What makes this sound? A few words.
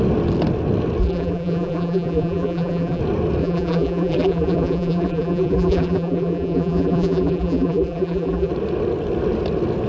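wind noise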